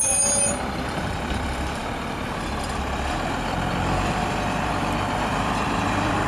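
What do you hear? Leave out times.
1995 Ford school bus engine running steadily as the bus is driven slowly around and pulled up.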